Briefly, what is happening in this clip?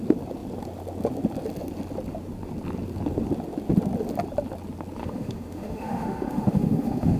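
Underwater ocean ambience: a continuous muffled churn and gurgle of water.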